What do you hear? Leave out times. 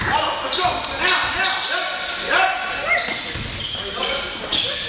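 A basketball being dribbled on a gym floor, with sneakers squeaking as players cut and drive, over the chatter and shouts of players and spectators in the gym.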